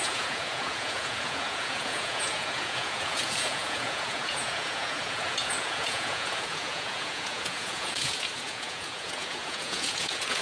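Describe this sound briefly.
Steady rush of a nearby river, with plant stems being broken and cut in the undergrowth.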